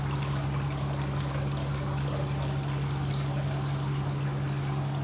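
Water trickling and splashing in a fish tank, steady throughout, over a steady low hum.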